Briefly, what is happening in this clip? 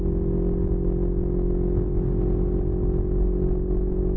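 CFMoto 400NK's 400 cc parallel-twin engine running steadily at cruising speed, with low wind rumble on the microphone.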